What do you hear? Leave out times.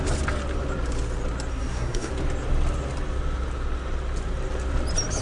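Car engine running while the car drives slowly over a rutted dirt track, heard from inside the cabin, its pitch rising and falling as the revs change. Frequent short knocks and rattles come from the car jolting over the ruts.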